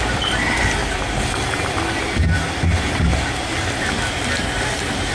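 Cream and cheese sauce simmering in a frying pan while a silicone spatula stirs it, a faint steady bubbling. Three short low sounds come in quick succession about two and a half seconds in.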